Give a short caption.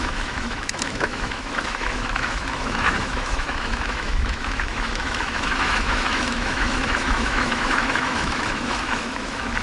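Mountain bike riding down a loose dirt trail: wind buffeting the camera microphone over steady tyre noise on the dirt, with scattered sharp clicks and rattles from the bike.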